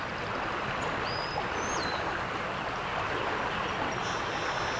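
River current running steadily over shallow riffles, with a few short high bird chirps and whistles above it.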